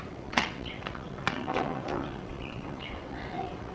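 A few sharp knocks and clicks, the clearest near the start, just after half a second and at about one and a half seconds, with faint bird chirps behind them.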